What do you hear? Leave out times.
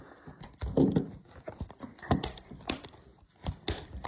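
Bubbles of a push-pop fidget toy being pressed with a finger, giving an irregular string of sharp pops and clicks, with rustling as the toy is handled.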